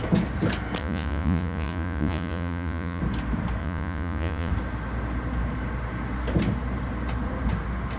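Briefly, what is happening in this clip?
Moka Railway diesel railcar running along the track, heard from inside the car: a steady engine drone under rolling noise.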